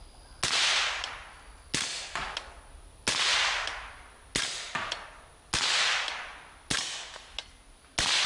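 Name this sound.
suppressed rifle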